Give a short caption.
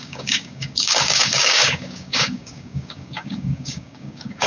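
Upper Deck hockey card pack wrapper torn open and crinkled in two bursts.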